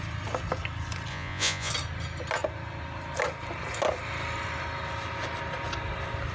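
Metal tools and parts being handled and set down on the plastic engine cover: a handful of sharp separate clacks and clinks, the loudest about two and a half, three and a half and four seconds in.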